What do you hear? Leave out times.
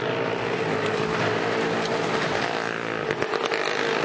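Two or more motorcycle engines running continuously as the riders circle the vertical wooden wall of a well-of-death (maut ka kuan) drum, the pitch rising and falling as they rev.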